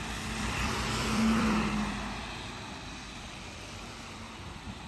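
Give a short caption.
A bus passing on a wet road.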